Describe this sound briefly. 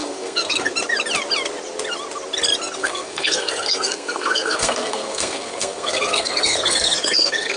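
A hoe chopping into weedy ground and roots, many short sharp strikes at an uneven pace, while small birds chirp busily over it.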